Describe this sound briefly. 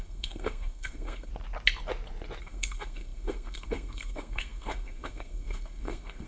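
A person chewing a mouthful of chicken curry with rice and vegetables close to the microphone.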